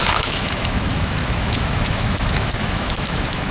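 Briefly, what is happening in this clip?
A plastic zip bag crinkles as green cardamom pods spill out onto a wooden board.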